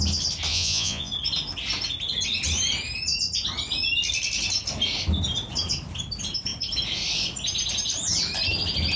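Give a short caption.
European goldfinches (Major race) singing: a continuous run of twittering chirps, trills and quick rising and falling whistles. A few soft low thumps come in between.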